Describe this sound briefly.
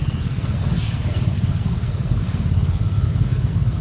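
Steady low rumbling background noise, like distant traffic or wind on the microphone.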